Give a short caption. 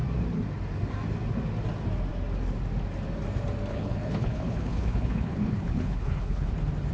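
Interior sound of a Scania K230UB single-deck bus on the move: steady low engine rumble under a whine that rises in pitch in several sweeps as the bus accelerates through its gears.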